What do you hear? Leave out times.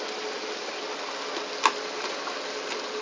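Fishing boat's engine running steadily under a hiss of rushing water.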